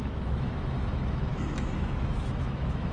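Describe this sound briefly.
Steady, uneven low rumble of wind buffeting the microphone on an open boat.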